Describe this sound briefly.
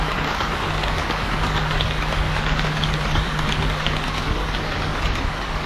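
HO-scale model diesel railcar trains (KiHa 40 and KiHa 58 models) running past on the track: a low steady motor hum with a patter of clicks from the wheels over the rail joints.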